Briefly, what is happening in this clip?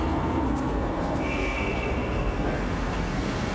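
Steady street traffic noise with vehicle engines running.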